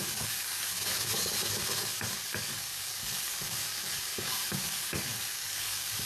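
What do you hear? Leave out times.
Beef sizzling as it fries in a pan, stirred with a utensil that clicks and scrapes against the pan.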